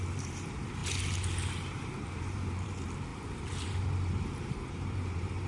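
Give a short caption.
Low steady drone of a Viking river cruise ship's engines passing on the river, swelling and easing. Small waves splash against the bank a few times.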